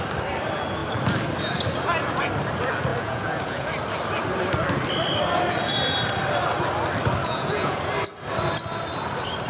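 Indoor volleyball hall din: many overlapping voices talking and calling, with sharp smacks of volleyballs being hit. The two loudest smacks come close together about seven and a half seconds in.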